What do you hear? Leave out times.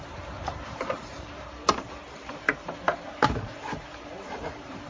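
Handling noise: scattered knocks and taps as the homemade wooden, fibreglass-covered boat hull and its engine mount are touched and moved, over a faint steady hum.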